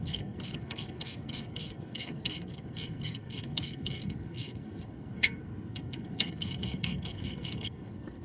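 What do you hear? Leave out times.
Socket ratchet clicking in runs as bolts on a truck's front upper control arm are turned.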